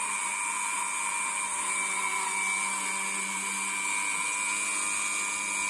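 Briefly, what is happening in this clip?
Small electric spice grinder running steadily at full speed, grinding whole dried coriander seeds, with a steady high motor whine.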